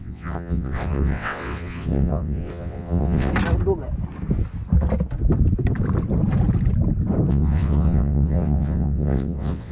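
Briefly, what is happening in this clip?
Steady wind rumble on the microphone and water lapping against the side of a small boat.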